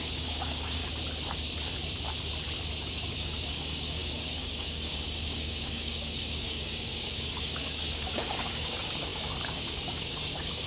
Ln., Zhongzheng Rd., Tamsui Dist. - On the river bank
On the river bank, Acoustic wave water, Cicadas cry, There are boats on the river
Zoom H2n MS+XY